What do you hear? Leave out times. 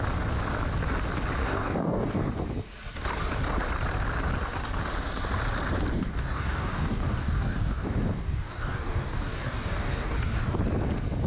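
Wind rushing over a point-of-view camera's microphone on a fast mountain-bike descent, mixed with the noise of the bike on the trail.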